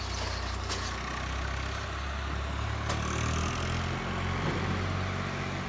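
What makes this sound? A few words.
vehicle engine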